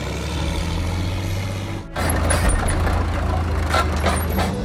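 Crawler dozer diesel engines running in two short clips, a steady low drone that cuts off suddenly about two seconds in and gives way to a noisier engine sound with scattered knocks.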